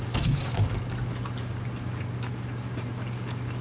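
Biting and chewing a hot sandwich on Dutch crunch bread: a few crunches of the crisp crust in the first second, then quieter chewing with faint scattered clicks over a steady low hum.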